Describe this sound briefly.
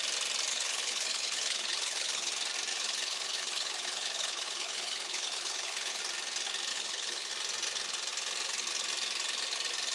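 Toyota Yaris 1.0-litre three-cylinder petrol engine running with a loud, diesel-like clatter, which the owner puts down to too-large valve clearances and possibly a stretched timing chain.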